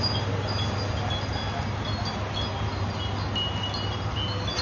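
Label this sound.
chimes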